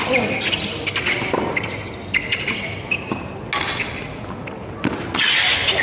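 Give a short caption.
Tennis rally on a hard court.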